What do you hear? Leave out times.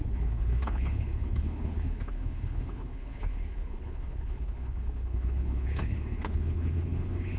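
Car engine heard from inside the cabin while driving through the gears, its pitch climbing in two long stretches of acceleration, with a tick audible between the gear shifts. Several short sharp clicks stand out along the way.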